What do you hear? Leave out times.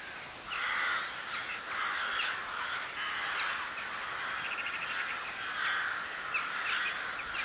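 A continuous chorus of many birds calling at once, with dense overlapping calls throughout.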